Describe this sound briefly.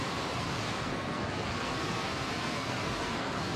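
Water rushing steadily over a small concrete dam spillway.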